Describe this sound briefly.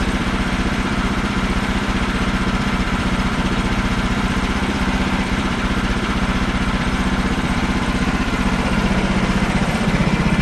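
Woodland Mills portable bandsaw sawmill's engine idling steadily.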